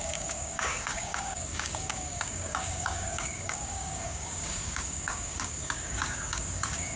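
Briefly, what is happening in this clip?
Garden ambience: birds calling on and off over a steady high insect drone. A run of sharp clicks or taps.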